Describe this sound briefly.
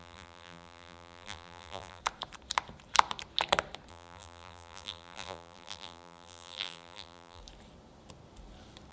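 Spatula stirring thick dark-chocolate ganache in a glass bowl.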